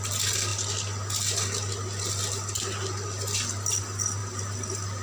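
Soaked basmati rice being tipped by hand from a plastic bowl into a pot of boiling water: a soft, irregular pattering and slushing of wet grains going in, with a few light scrapes. A steady low hum runs underneath.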